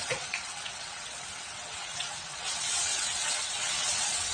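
Crushed shallots, garlic and dried red chillies sizzling in hot coconut oil in a cast-iron wok as they are stirred with a spoon. The sizzle grows louder about two and a half seconds in.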